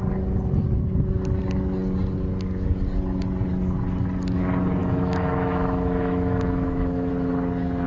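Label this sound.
engine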